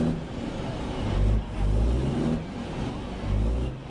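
Volvo truck's diesel engine with an open, straight-through exhaust, revved in repeated surges a second or so apart through triple chrome tailpipes.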